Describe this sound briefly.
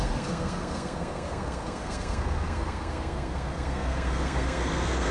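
Volkswagen Amarok pickup running with a steady low engine drone.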